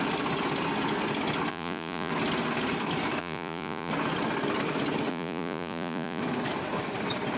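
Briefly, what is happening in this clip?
Sonalika DI 745 tractor's diesel engine running steadily as the tractor drives along, with a fast, even beat.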